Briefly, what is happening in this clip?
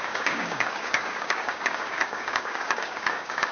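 Audience applauding.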